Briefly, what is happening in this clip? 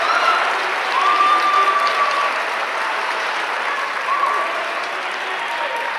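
A large audience applauding, with a few cheers rising above the clapping.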